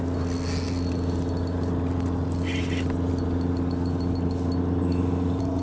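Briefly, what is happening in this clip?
Steady electric hum of a kayak's bow-mounted trolling motor holding position in the current.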